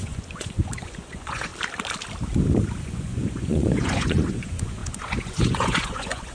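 Shallow muddy water sloshing and splashing in irregular surges as hands grope through the mud and legs wade, with small sharp splashes and drips.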